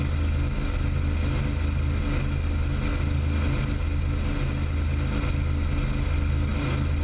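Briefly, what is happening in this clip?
Motorboat engine running steadily at speed, running smoothly, over the rush of churning wake water.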